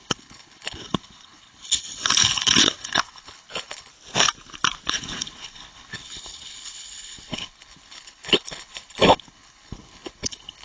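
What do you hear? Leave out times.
Underwater sound of a scuba diver breathing through a regulator.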